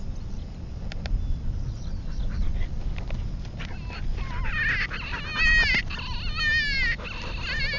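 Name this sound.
coyote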